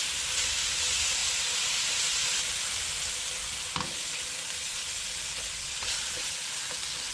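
Onion, tomato and curry powder frying in oil in a pan, sizzling steadily while a metal spoon stirs, with one clink of the spoon against the pan about three and a half seconds in. The sizzle cuts off abruptly near the end.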